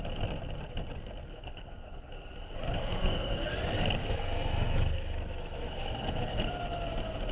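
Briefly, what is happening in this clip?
Radio-controlled car's motor whining in pitches that rise and fall as it speeds up and slows, over a steady rumble of its tyres on pavement.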